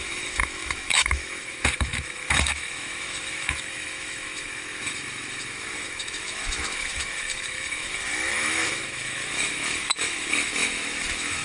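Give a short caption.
Honda CRM250 single-cylinder two-stroke dirt bike engine running at low revs, its pitch rising and falling with the throttle.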